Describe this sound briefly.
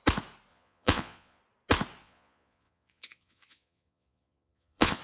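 Glock 48 9mm pistol fired in quick strings of shots.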